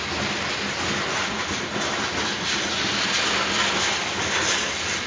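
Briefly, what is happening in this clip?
Freight train of covered hopper cars rolling past close by: steady rumble of steel wheels on rail, with a run of clicks as the wheels cross the rail joints.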